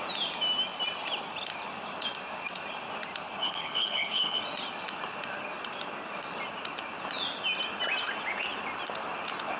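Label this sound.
birds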